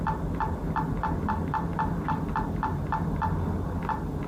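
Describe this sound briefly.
Small plastic button clicks from a Cisco Flip Ultra camcorder's control pad.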